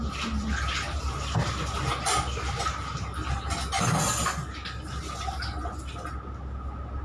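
Tap water running into a kitchen sink while dishes and utensils are washed, with clattering of pots and cutlery, loudest about four seconds in. The water stops about six seconds in.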